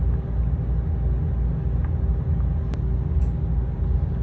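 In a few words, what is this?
rumble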